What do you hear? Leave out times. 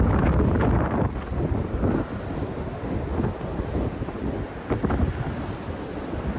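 Blizzard wind blowing in gusts, with repeated blasts of wind buffeting the microphone.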